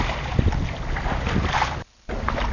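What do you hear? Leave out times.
Wind buffeting the microphone over the rush of water along the hull of a sailboat under sail.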